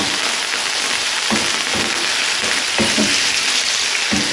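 Diced chicken breast sizzling in hot olive oil in a frying pan, with a steady crackling hiss. A wooden spatula stirs and scrapes the pieces around the pan every second or so.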